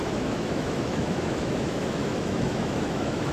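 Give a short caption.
Fast, churning river water rushing past a concrete bank: a steady, even wash of noise.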